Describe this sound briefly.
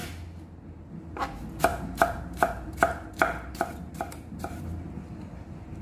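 Cleaver slicing Japanese cucumber on a thick wooden chopping block.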